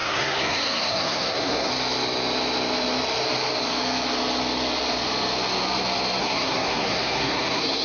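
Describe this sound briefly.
Festool PSC 420 Carvex 18V brushless cordless jigsaw sawing steadily through plywood along a curve, with a small dust extractor running on the saw's hose port; a high whine holds steady throughout.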